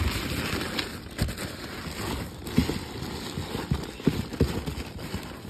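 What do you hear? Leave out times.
Crinkly wrapping rustling and crackling as hands fold and smooth it around a bundle in a cardboard box.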